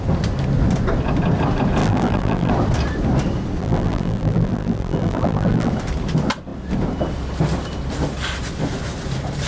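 Interior running noise of a 381 series limited express electric train at speed: a steady low rumble with frequent clicks and rattles from the wheels and car body. About six and a half seconds in there is a sharp click, then a brief drop in level, and more high hiss near the end.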